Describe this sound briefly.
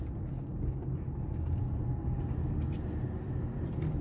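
Car driving, heard from inside the cabin: a steady low rumble of engine and road noise.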